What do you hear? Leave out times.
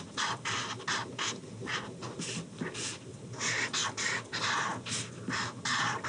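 Marker scribbling on paper: faint, quick, irregular back-and-forth strokes as an area is filled in with colour.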